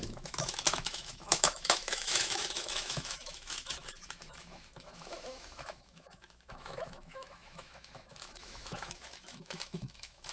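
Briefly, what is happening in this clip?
Cellophane shrink-wrap on a trading card box being slit with a blade and torn off.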